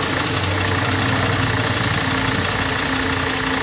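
A machine running steadily in the background, a low hum with a hiss over it.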